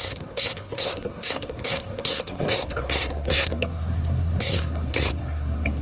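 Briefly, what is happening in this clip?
Socket ratchet clicking as a 10 mm bolt is loosened.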